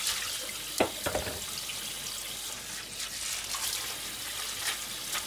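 Kitchen tap running steadily into the sink, with a few light knocks and clicks of handling.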